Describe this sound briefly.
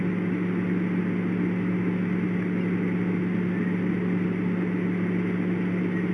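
A steady low mechanical hum at one constant pitch, unchanging in level.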